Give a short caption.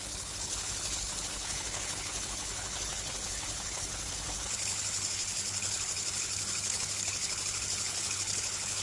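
Laser-cut wooden strandbeest model running under power: its small engine and wooden gear train turn the legs with a steady, even mechanical hum.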